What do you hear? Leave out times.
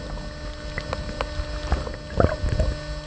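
Underwater recording: low rumbling water noise and bubbling with a faint steady hum.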